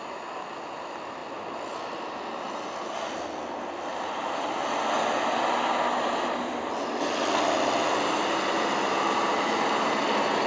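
John Deere tractor with a front-mounted snow plough driving past close by on a snow-covered road. Its engine and the noise of the rig on the road grow louder as it nears, rising in two steps.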